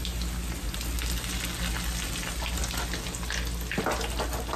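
Panko-breaded chicken cutlets shallow-frying in oil in a skillet: a steady sizzle full of small crackles, with a few sharper clicks near the end.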